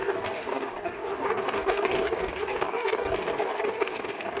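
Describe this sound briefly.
Dog sled running over snow: a steady scraping and chattering from the runners and frame, with a constant hum underneath.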